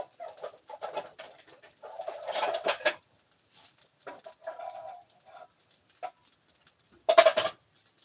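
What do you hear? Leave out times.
Chickens clucking and calling on and off.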